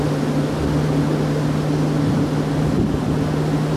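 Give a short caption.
Steady low drone of a coastal passenger ferry's engines under way, over the rush of water and wind along the ship.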